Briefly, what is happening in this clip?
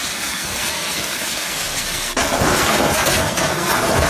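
Heavy hailstorm: a steady hiss of hail and rain.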